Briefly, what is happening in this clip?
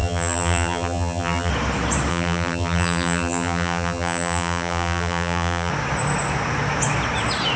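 Tropical forest ambience: many birds calling, with quick chirps and rapid trills, over a steady hiss.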